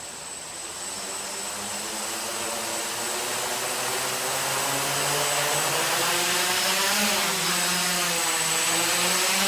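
Quadcopter's brushless motors and propellers spinning up as the throttle is raised slowly, a whine and buzz growing louder with wavering pitch. Near the end come sharp clattering strikes as the quad rotates and tips over on take-off and its props hit the floor. This is a fault the owner cannot explain.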